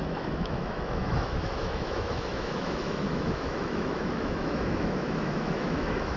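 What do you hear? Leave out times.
Wind buffeting the microphone of a sea kayak's deck camera over the wash and slosh of ocean swell around the hull.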